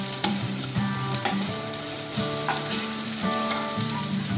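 Chicken strips, onion, carrot and capsicum stir-frying in a non-stick wok: a steady sizzle, with the spatula scraping and tapping against the pan now and then as the food is tossed.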